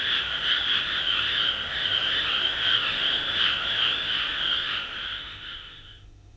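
A chorus of frogs croaking steadily in fast, pulsing trills, fading out near the end.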